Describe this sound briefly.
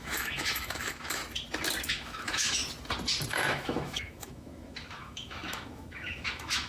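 Clicks and rattles of a cordless drill being handled while its chuck is twisted by hand to fit a bit: irregular small knocks and scrapes.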